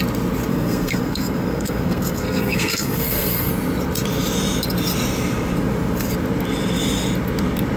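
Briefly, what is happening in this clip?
Scattered light clicks and scrapes of a small plastic computer fan and tweezers being handled.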